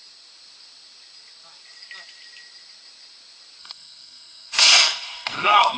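A single shotgun shot about four and a half seconds in, sudden and by far the loudest sound, ringing out briefly.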